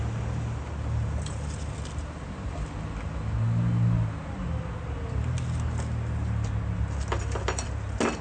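A steady low engine-like hum that swells briefly about three and a half seconds in, with a few sharp metallic clicks near the end.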